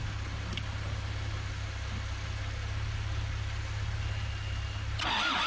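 A steady low rumble with a couple of knocks, then near the end the starter abruptly begins cranking the Isuzu P'up's four-cylinder turbo diesel, turning it over in a loud, even rhythm.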